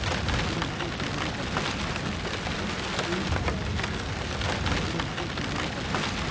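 Rain pouring steadily in a rainstorm, with many small raindrop hits close by.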